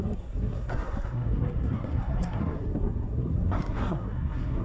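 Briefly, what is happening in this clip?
Wind buffeting the microphone of a camera on a fat bike riding fast down a dirt trail, with the rumble of the wide tyres on the dirt, loud and steady with a few brief lulls.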